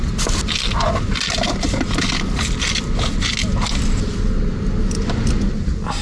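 Tableware being handled for a meal: a sharp click, then about four seconds of short crackly scrapes and clicks that die down, over a faint steady hum.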